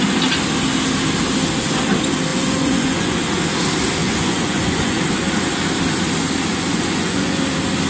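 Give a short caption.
Hidromek HMK300LC-3 crawler excavator's diesel engine running steadily.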